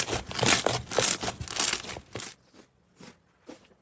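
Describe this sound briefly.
Hands squeezing and pressing slime, a dense, fast run of tiny crackling clicks and pops.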